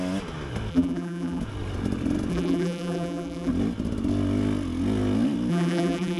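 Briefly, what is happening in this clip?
Off-road dirt bike engine being ridden hard, its pitch revving up and dropping off again and again as the throttle is worked and gears change, heard from on the bike.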